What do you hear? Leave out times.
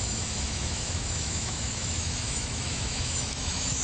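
Radio-controlled CopterX 450 helicopter in flight: the steady whine of its electric motor and spinning rotor, its pitch shifting now and then as it manoeuvres.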